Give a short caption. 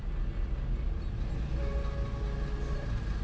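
Steady low rumble of a car moving in slow traffic, heard from inside the cabin.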